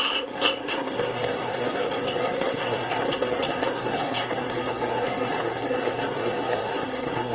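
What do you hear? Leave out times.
A grinding wheel on a Bridgeport milling machine's spindle running with a steady motor hum.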